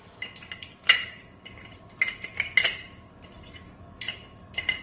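Spoon stirring a cocktail in a glass around a large ice block, clinking against the glass and ice in irregular short ringing clinks.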